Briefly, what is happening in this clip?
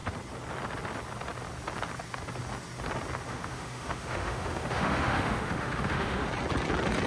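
Motorboat under way at speed: wind rushing over the microphone with the hiss of spray and churning wake over the boat's engine.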